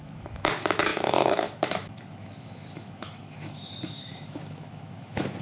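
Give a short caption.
Cardboard delivery box being torn open by hand.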